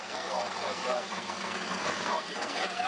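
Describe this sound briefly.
Several men's voices talking and laughing over one another, the words not clear, over a steady background noise.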